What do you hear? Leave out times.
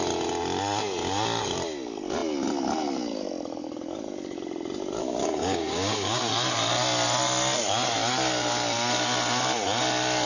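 Stihl two-stroke chainsaw running at high revs and cutting sengon wood, its pitch wavering as the chain works under load.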